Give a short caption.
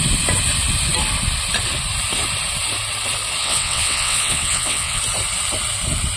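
Mango pieces frying in oil in a metal kadai.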